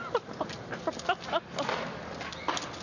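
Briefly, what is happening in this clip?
People's voices exclaiming over street noise.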